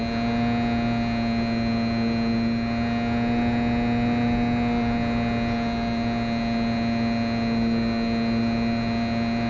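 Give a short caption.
Electric motor and propeller of a HobbyZone Champ micro RC plane buzzing steadily in flight, picked up close by a keychain camera mounted on the plane.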